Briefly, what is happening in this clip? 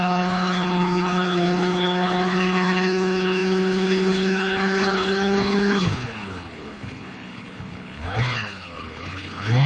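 Two-stroke chainsaw running at full throttle cutting wood, its pitch climbing slowly through a long first run.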